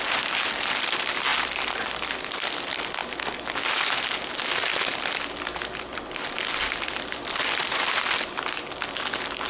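Soft, continuous crinkling rustle of a hand handling a lace-front wig, the lace and hair crackling under the fingers, a little louder about four seconds in and again near the end.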